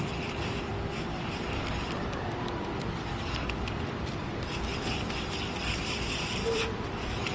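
Adhesive label matrix being peeled by hand off a roll of die-cut stickers and wound onto a rewinder core: a crackly paper rustle in two stretches, over a steady background rumble with a low hum.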